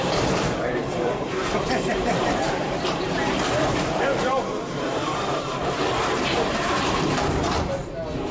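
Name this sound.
combat robot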